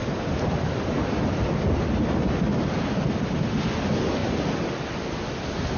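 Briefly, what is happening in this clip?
Thunderstorm soundtrack: steady heavy rain with low rolls of thunder.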